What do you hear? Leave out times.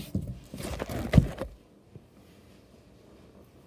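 Handling noise on a tabletop.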